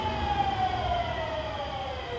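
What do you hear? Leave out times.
A JR Shikoku 7200-series electric train braking into the platform, its electric traction motors whining in a set of tones that slide steadily down in pitch as it slows.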